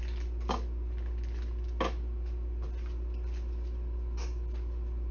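Small metal extruder feeder parts being unwrapped by hand: light rustling of packaging and two sharp clacks, just under a second in and again at about two seconds, as the parts meet the table, over a steady low hum.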